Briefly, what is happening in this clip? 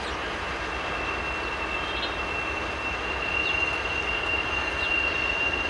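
Freight train behind diesel locomotives rolling slowly through a rail yard with a steady running noise.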